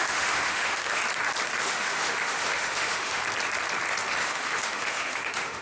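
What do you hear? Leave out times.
An audience applauding in a hall right after a concert band's final chord dies away.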